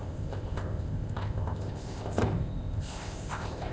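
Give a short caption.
Paper being handled at a desk.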